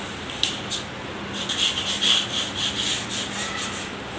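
Glue stick rubbed along the edge of a flat piece of cardboard: faint, scratchy rubbing in a series of short strokes.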